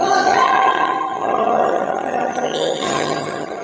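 Players' voices calling out, echoing in a large indoor basketball gym during a game, with a ball bouncing on the hardwood floor. The voices are loudest in the first second and a half.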